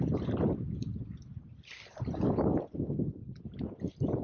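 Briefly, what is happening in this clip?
Water sloshing and gurgling against the rocky bank of a fast, muddy river, in uneven surges.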